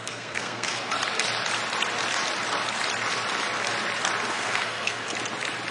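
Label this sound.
applause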